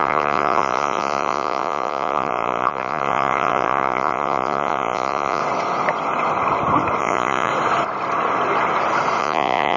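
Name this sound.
scuba bubbles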